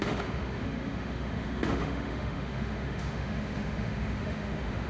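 Steady low drone of an idling diesel engine, the Kubota mini excavator, mixed with street traffic. Two sharp knocks cut through it, one near the start and one about one and a half seconds in.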